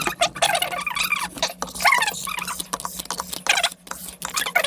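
Hand-pump pressure sprayer squirting lacquer thinner into the oil passages of an aluminium diesel cylinder head in a plastic tub: irregular short spurts and spatter, with brief squeaks.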